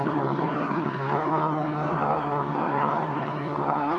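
Engine running steadily: a constant drone under a rushing noise, with no change in pitch.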